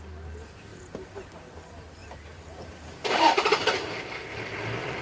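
A vehicle engine starting: a brief rapid cranking burst about three seconds in, then the engine catches and keeps running steadily. A faint low hum comes before it.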